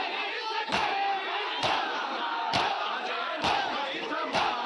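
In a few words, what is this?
chest beating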